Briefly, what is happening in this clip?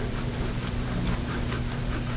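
Gua sha tool scraping over oiled skin on a tight, knotted back: faint, short scratchy strokes repeated at an even pace, with a low steady hum behind.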